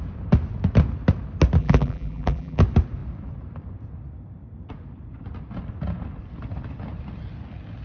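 Aerial firework shells bursting: a rapid string of sharp bangs for about the first three seconds, then a quieter stretch of faint crackling and low rumble.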